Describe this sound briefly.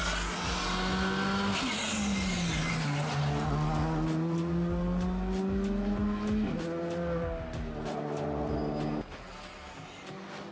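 Škoda Fabia rally car's turbocharged four-cylinder engine driven hard, its pitch rising and falling through the gears with sudden drops at the shifts and many crackling pops.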